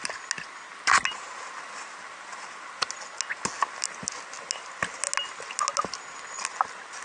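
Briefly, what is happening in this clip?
Underwater sound.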